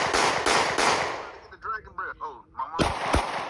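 Handgun fired rapidly, about three shots a second: a string of about five sharp shots, a break of under two seconds with brief voices, then another rapid string of shots starting near the end.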